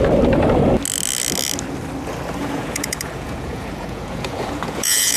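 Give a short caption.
Fishing reel ratcheting in two short buzzing bursts, with a quick run of clicks between them, as a hooked albacore is fought on a trolling rod.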